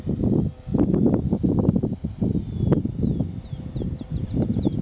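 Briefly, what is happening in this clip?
Wind buffets the microphone with a gusty low rumble throughout.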